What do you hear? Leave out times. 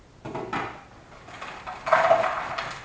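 Plastic bag of frozen broccoli crinkling as it is cut open and handled: a few short rustles and knocks.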